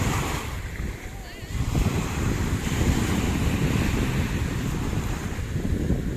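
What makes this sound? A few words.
sea waves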